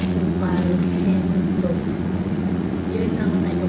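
A steady low hum, with quiet intermittent talking over it.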